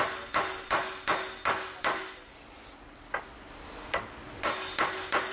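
Hammer tapping a steel axle spider-gear pin used as a drift, driving a new universal-joint bearing cap into the driveshaft yoke until the snap-ring groove shows. Sharp metal-on-metal taps, each with a short ring: a quick run of about three a second, two single taps, then another quick run.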